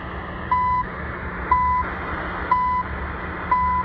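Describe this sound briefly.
CHU Canada time signal on 3330 kHz, heard through a SIHUADON D-808 portable shortwave radio's speaker.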